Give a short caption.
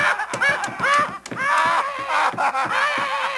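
A man laughing loudly in quick, rapid-fire bursts.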